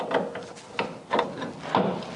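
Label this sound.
wrench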